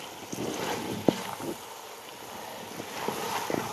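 Wooden spoon stirring and scraping chunks of beef and chopped greens in an aluminium pot, over a steady frying hiss. The spoon knocks sharply against the pot about a second in and again near the end.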